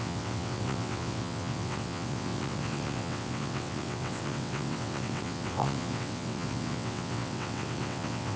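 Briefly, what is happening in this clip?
Steady low hum with faint crackling static and hiss throughout, and no speech.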